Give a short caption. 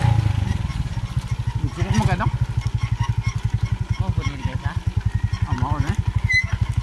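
Small motorcycle engine running as it carries riders along a dirt track.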